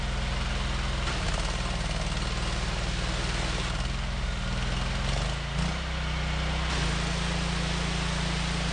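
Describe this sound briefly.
Honda GX690 V-twin petrol engine running steadily while driving a 3000 psi interpump pressure-washer pump.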